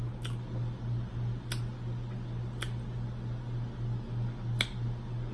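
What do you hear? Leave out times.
A steady low hum throughout.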